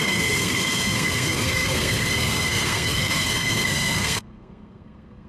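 F-15E Strike Eagle's twin jet engines running at taxi power: a steady rush with a high-pitched turbine whine. It cuts off suddenly about four seconds in, leaving only a faint hiss.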